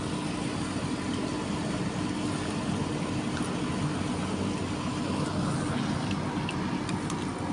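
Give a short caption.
A steady low mechanical hum and rumble with a constant drone, and a few faint ticks over it.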